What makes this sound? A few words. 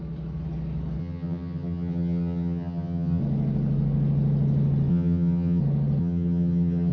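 V8 engine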